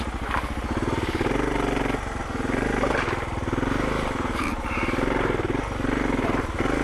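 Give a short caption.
Adventure motorcycle engine running as the bike rides slowly over a stony riverbed, its speed rising and falling, with stones knocking under the tyres.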